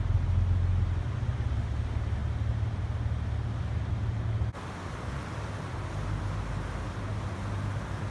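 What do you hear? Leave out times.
Steady rush of fast, churning floodwater from the Truckee River running at flood stage.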